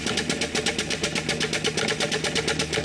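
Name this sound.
steam feed pump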